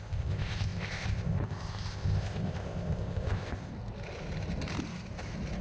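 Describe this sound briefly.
Dry palm fronds rustling and crackling as they are handled and pushed against close to the camera, over a steady low rumble.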